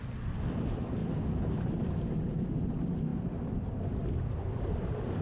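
Steady wind noise on the microphone over water rushing along the hull of a fishing boat under way.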